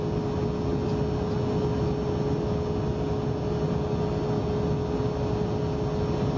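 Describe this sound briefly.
Cabin noise inside an Embraer E175 airliner climbing out after takeoff: the steady drone of its GE CF34 turbofan engines, a constant hum over a deep rumble, unchanging throughout.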